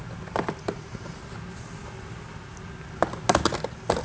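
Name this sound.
plastic containers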